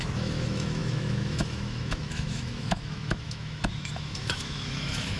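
Cleaver chopping grilled pork on a board, a series of sharp knocks a little under two a second, over an engine running steadily.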